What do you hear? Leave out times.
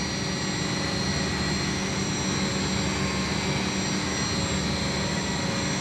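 Steady drone of running machine-shop machinery around a CNC machining centre: an unchanging hum with several fixed whining tones, all even in level, with no cutting or other sudden sounds.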